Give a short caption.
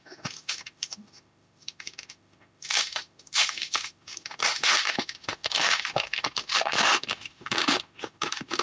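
Foil trading-card pack wrapper being torn open and crinkled by hand: a few faint ticks.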